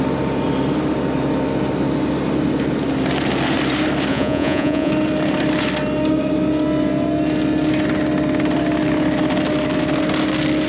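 FAE UML/HY-125VT forestry mulcher running on a hydraulic excavator: a loud, steady machine tone from the spinning rotor, hydraulics and engine, with surges of grinding noise several times as the double carbide teeth chew into wood and ground.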